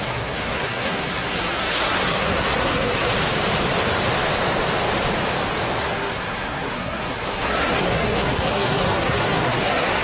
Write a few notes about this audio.
Sound of the waves, Zoom H6 XY + Rode NT4